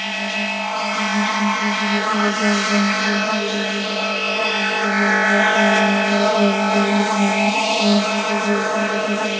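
A ship's horn sounding one long, steady blast as a launch salute. Near the end, a rush of water and splashing joins in as the hull sliding into the harbour throws up a wave.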